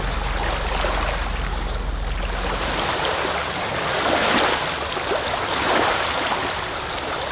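Sea water sloshing and splashing, swelling about four and five and a half seconds in, over a low rumble that stops about a third of the way through.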